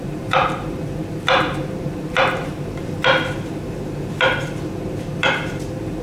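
Kitchen knife chopping a boiled carrot on a wooden cutting board: six sharp knocks, about one a second, as the blade strikes the board.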